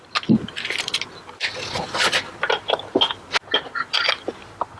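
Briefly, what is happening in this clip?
Bursts of rapid clicking, clattering and scraping from hand tools and metal engine parts being worked on a steel workbench, with quieter gaps between.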